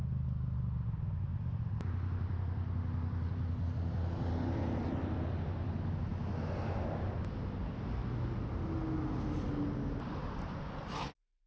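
Motorcycle engine running at a steady speed on the road, with road and wind noise on the onboard camera's microphone; it cuts off suddenly near the end.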